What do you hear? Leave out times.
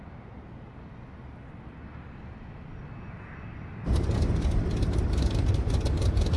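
Twin propeller aircraft engines running.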